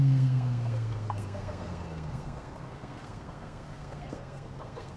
Tokyo, Bunkyō, bridge - full moon contemplation
a few people standing on the bridge, looking a big, full moon on the horizon. busy district, many people walking in all directions, probably because it's close to the Tokyo university. trains arriving at the nearby Ochanomizu station. echoes bouncing off the tall buildings around.
北葛飾郡, 日本, April 2013